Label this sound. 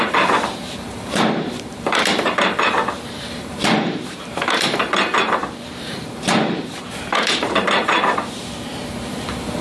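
drop table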